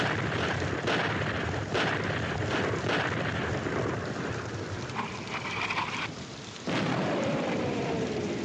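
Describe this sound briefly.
Artillery barrage in a war-drama soundtrack: a continuous low rumble of shell explosions, broken by several sudden blasts.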